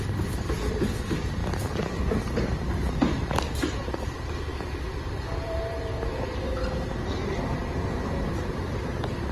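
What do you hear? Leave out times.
New York City subway train standing at a platform, its equipment giving a steady low hum.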